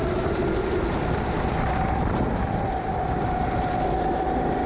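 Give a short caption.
Sodi racing kart's engine, heard from the driver's seat, its revs rising and falling as it is driven through the corners.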